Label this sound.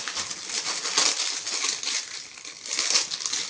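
plastic wrapping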